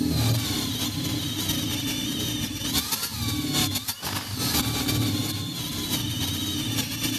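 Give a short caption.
DeWalt cordless drill boring a long bit down into a log, the motor running continuously with its speed rising and falling as the trigger is squeezed and eased, and a few brief let-offs.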